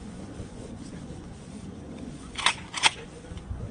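Shotgun action being worked by hand: two sharp metallic clacks about a third of a second apart.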